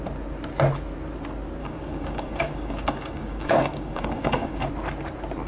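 Handling noise from a small boxed compact mirror and its packaging: scattered clicks and taps, with two sharper knocks, one about half a second in and a louder one a little before three and a half seconds in.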